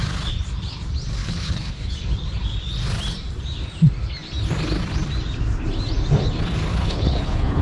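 Small birds chirping again and again over a low steady rumble, with one brief thump about three and a half seconds in.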